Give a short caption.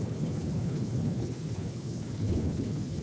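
Thunder rumbling almost continuously over torrential rain.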